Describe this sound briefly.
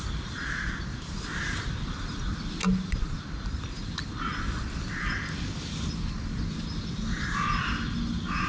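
Soft rustling of a hand stroking a black cat's fur, coming in short, irregular strokes.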